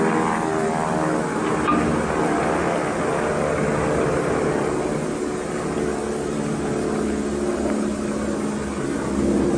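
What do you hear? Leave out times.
A single-engine aircraft engine running steadily on the ground.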